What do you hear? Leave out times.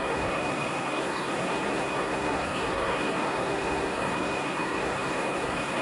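Steady machine-like noise with a constant high-pitched whine running through it.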